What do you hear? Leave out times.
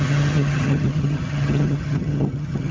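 New Holland T7.270 tractor's six-cylinder diesel engine running steadily under load as it pulls a reversible plough through stubble. A steady low engine hum throughout.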